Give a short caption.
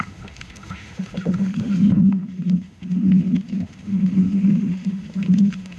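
Muffled underwater sound picked up by a submerged camera.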